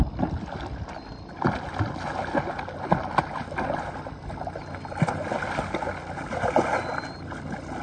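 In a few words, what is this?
fish splashing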